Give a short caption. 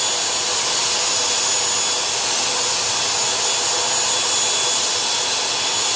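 ATR 42-500's turboprop engines and propellers running steadily at low taxi power.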